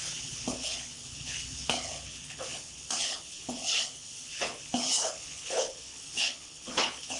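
A perforated metal spoon stirring and scraping battered fried mushroom masala around a metal kadai in repeated strokes, a little more than one a second, over a faint sizzle on low flame.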